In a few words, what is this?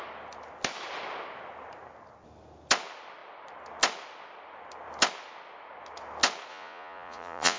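pistol gunshots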